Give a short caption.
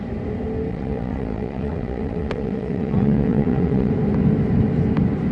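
Cabin noise of an Airbus A380 taxiing.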